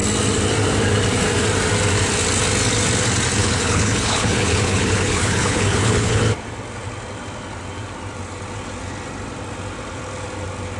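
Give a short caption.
Several large cruiser motorcycles riding at low speed through tight turns, their engines rising and falling in pitch as the riders work the throttle.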